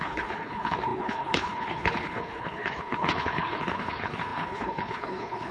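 Fireworks crackling and popping densely, with several sharper bangs among them. A thin steady tone runs through them from about half a second in.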